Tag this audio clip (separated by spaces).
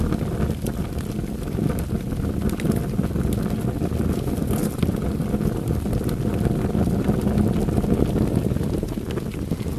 crackling fireplace crackle flame burning sparks fire chimney